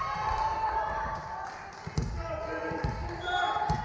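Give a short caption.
Girls' voices shouting and chanting in a large gym.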